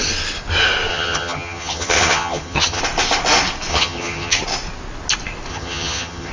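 A man eating noodle stew: wet slurping and chewing, with a few sharp clicks of metal chopsticks against the bowls.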